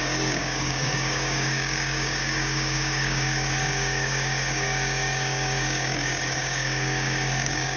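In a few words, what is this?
reciprocating saw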